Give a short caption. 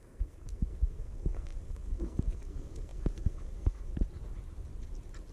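Young orange-and-white kitten eating cat food from a bowl right against the microphone.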